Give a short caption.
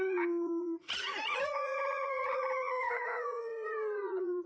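Pomeranian puppy howling in greeting as its owner comes home. Two long howls, each sliding slowly down in pitch.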